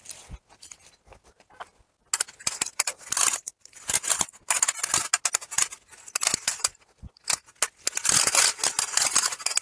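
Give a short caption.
Hand-crank winch raising a megatree's pixel-strip hoop up its pole: ratchet clicking as the crank turns.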